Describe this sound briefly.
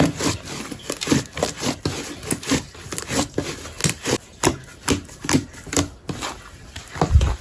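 Thick white slime squished and folded under hands, giving off irregular sharp pops and clicks as air pockets burst.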